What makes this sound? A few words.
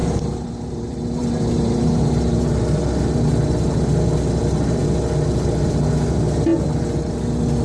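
truck engine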